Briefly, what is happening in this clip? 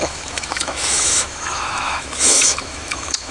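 A person eating big cooked snails.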